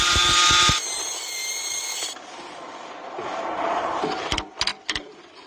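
An angle grinder runs loudly with a high whine and cuts off about half a second in. It is followed by quieter working noise, then a few sharp knocks of a hammer on a steel pin near the end.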